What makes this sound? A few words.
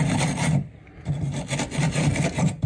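pipe scrubbing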